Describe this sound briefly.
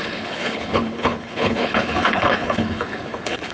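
Scattered light clicks, soft knocks and rubbing of a Commodore 64's plastic breadbin case being pressed shut and handled.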